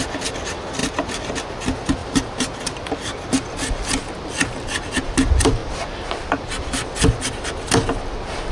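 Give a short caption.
Blade shaving a wooden throw stick in quick carving strokes, rounding off its hard edges.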